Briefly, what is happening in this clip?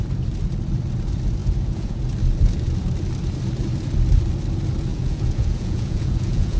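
Cabin sound of a Tesla electric car driving in heavy rain: a steady low rumble of tyres on the wet road, with rain on the car and a few louder bumps now and then.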